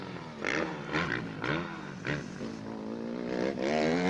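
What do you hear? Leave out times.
Motocross bike being ridden over jumps, its engine revving up and dropping off again and again, the pitch climbing with each burst of throttle and falling as it eases off.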